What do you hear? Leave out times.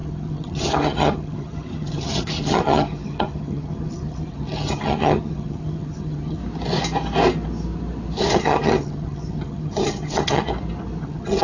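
A knife slicing a small white onion on a wooden cutting board.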